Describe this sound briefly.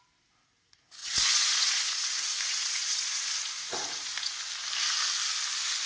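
Sliced onion dropped into hot oil tempered with nigella seeds in a metal kadai.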